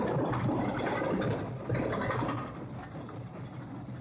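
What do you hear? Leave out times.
Tesmec TRS1675 tracked trencher cutting a trench through gravelly, rocky ground: a steady heavy diesel engine hum under the dense grinding noise of the cutter working the soil.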